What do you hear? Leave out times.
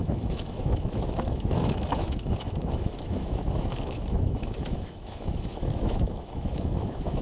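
Downhill mountain bike (Kona Operator) descending fast on a dirt trail: a continuous rumble of knobby tyres over the ground and wind on the GoPro microphone, with frequent knocks and rattles from the bike over bumps, roots and rocks.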